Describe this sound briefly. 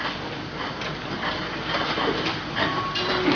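Steady hiss of an old recording with faint, scattered small knocks and rustles.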